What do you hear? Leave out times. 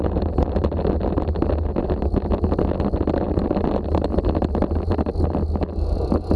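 Road bicycle rolling over cobblestones: a steady low rumble with dense, rapid rattling and knocking from the tyres and bike on the uneven stones.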